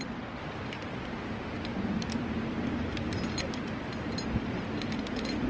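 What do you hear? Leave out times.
Metal climbing carabiners and a figure-eight descender clinking together as they are handled: scattered light metallic clicks and brief small rings, over a steady background rush.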